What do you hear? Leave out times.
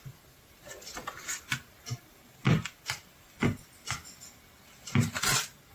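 Light taps and clicks of hands handling a plastic screen-protector alignment frame and the protector on a phone.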